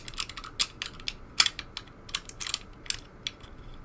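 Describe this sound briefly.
Plastic clicking and tapping as thin 3D-printed lever gates are slipped into a 3D-printed plastic lever lock's body.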